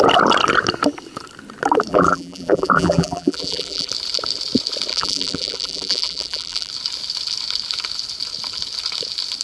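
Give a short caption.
Underwater sound of spearfishing.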